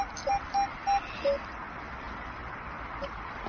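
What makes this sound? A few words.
metal detector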